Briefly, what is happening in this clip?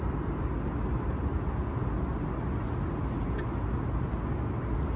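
Steady low rumble of a passenger airliner's cabin, the engines and airflow heard from inside.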